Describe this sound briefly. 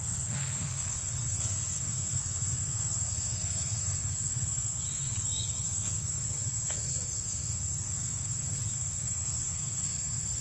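Insects droning steadily at a high, even pitch over a steady low rumble, with a few faint short chirps and light clicks scattered through.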